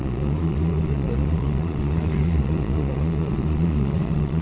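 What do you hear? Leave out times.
An airliner's engines heard from inside the cabin: a steady low drone with a constant hum as the plane taxis slowly.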